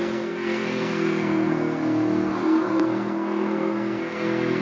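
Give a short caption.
Shelby Cobra's V8 engine held at high revs with tyre squeal as the rear tyres spin in a smoky burnout.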